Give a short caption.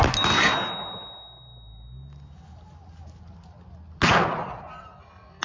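Four shotgun shots, each ringing out with a long fading echo.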